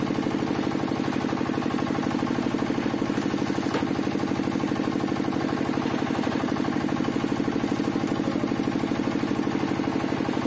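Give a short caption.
Hydraulic wood splitter's power unit running with a steady drone as the wedge drives through logs, with a few faint sharp cracks of splitting wood.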